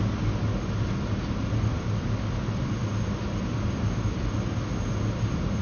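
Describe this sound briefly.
Steady low hum with a faint, even hiss: the background room tone of a house interior, with no distinct events.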